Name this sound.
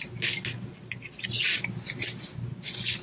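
knitting needles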